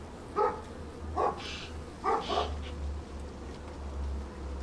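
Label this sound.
honeybee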